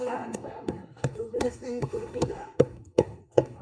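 Pestle pounding lumps of incense and kamangyan resin in a mortar: sharp strikes about two to three a second, crushing the resin toward a powder.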